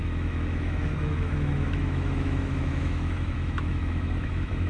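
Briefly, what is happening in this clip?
Car engine idling steadily, heard from inside the stationary car.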